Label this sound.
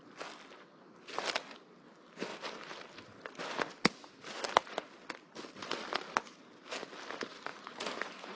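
footsteps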